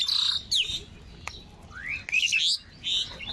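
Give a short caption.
House crows cawing, many harsh calls from several birds, sometimes overlapping.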